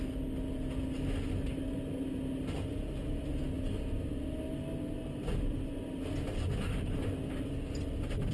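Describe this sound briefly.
Volvo EC140BL excavator's engine running steadily, heard from inside the cab, with wood cracking and clattering several times as barn boards and timbers break and fall.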